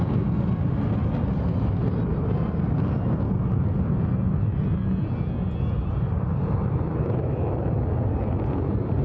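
A formation of F-16 fighter jets flying over: steady, unbroken jet engine noise, heaviest in the low end.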